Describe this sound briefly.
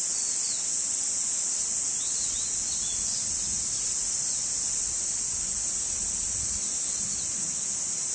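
Cicadas in a continuous, high-pitched, unbroken drone, with short bird chirps now and then.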